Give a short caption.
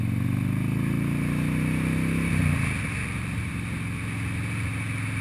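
Harley-Davidson Fat Boy's air-cooled V-twin engine under acceleration.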